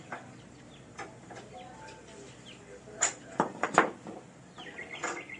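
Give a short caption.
Metal hand tools clinking and knocking against the motorcycle's engine parts.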